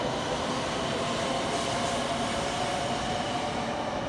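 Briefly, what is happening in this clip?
A 700 series Shinkansen (Hikari Rail Star set) pulls out and accelerates past, its electric traction motors giving a whine that slowly rises in pitch over the steady rush and rumble of wheels and air.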